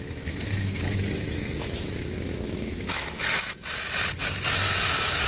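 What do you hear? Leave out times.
Cordless reciprocating saw cutting through a tree root in the soil.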